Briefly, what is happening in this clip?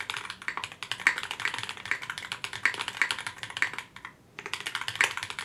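Fjell mechanical keyboard with lubed Holy Panda tactile switches on a brass plate, GMK keycaps and a foam liner, being typed on fast and continuously, with two brief pauses.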